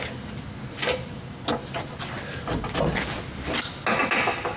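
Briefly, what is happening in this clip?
Scattered metallic clinks and knocks of bolts, hand tools and the steel front cross member of a suspension lift kit as it is fitted and bolted up under a truck, with short clusters of taps rather than any steady sound.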